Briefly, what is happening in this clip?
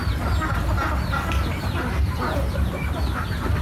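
Chickens clucking in a pen, among many short, high chirping calls.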